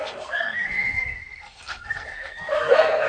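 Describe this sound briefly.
Young dogs whining, drawn-out high whines in three stretches.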